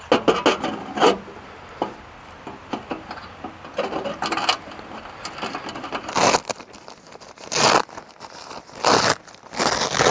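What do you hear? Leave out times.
Handling noise of a small titanium wood stove and its pipe collar.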